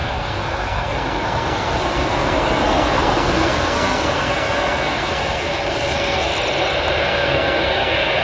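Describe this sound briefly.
Boeing 747-8F freighter's four GEnx jet engines during take-off.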